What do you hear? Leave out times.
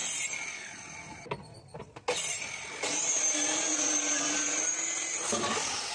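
Handheld electric circular saw cutting a plywood sheet.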